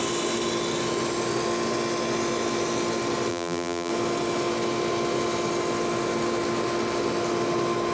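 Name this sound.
drum sander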